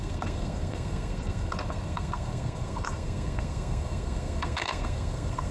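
Scattered small clicks and knocks of hand-guard mounting hardware being handled and fitted at a motorcycle's handlebar end, the loudest cluster about four and a half seconds in, over a steady low background hum.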